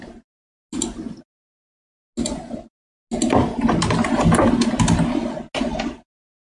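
Computer keyboard keystrokes: a few single taps about a second apart, then a quick run of typing in the middle, then one more tap near the end.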